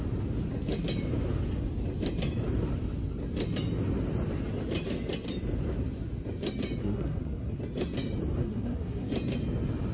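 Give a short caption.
Double-stack intermodal container train rolling past: a loud steady low rumble from the well cars and their wheels, with wheel clicks coming in a steady repeating rhythm as the cars pass.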